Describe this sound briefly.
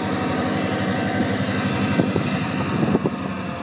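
Norfolk Southern diesel locomotive running as it passes close by, hauling steel coil cars whose wheels roll steadily over the rails. There are a few sharp knocks along the way.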